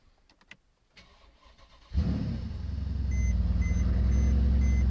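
A Mercedes CLS 63 AMG's V8 is cold-started about two seconds in after sitting for over a month. It catches at once with a loud flare, then settles into a steady idle, while a dashboard warning chime beeps about twice a second.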